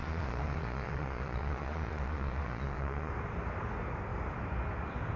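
Steady low rumble of outdoor background noise with no distinct events, and a faint steady hum in the middle.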